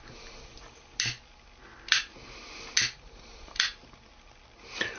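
A lighter clicked four times, about a second apart, until a small blue flame catches to melt the end of the line into a bead for the fly's eyes.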